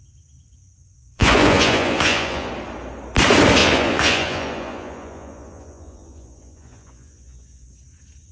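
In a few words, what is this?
rifle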